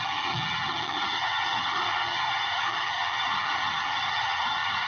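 Electric heat gun running steadily, its fan blowing a hot-air rush with a thin high whine.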